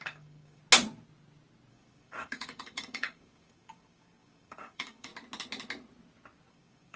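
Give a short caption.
Runs of light, quick clicks and taps from a stick knocking against the mouth of a plastic bottle and a small food-colouring bottle while red colouring is added.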